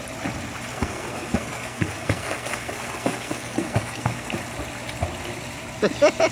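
Pool water splashing and sloshing as a child swims across a swimming pool, over a steady wash of running water, with a short run of louder, choppy sounds near the end.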